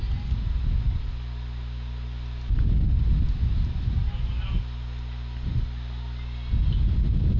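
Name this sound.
softball bat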